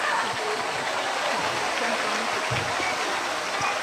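Water sloshing and splashing as a swimming polar bear pushes along the pool wall, a steady rushing noise, with faint voices of onlookers behind it.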